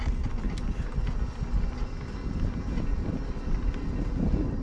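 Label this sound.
wind noise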